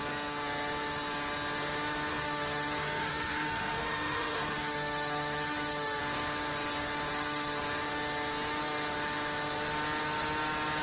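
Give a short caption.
Onboard sound of a Tek Sumo model flying wing's motor driving an oversized propeller in flight, a loud steady whine at constant pitch.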